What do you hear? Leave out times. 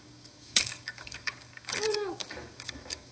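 LEGO plastic pieces and a minifigure being handled and pressed into a cockpit seat: scattered sharp clicks and taps.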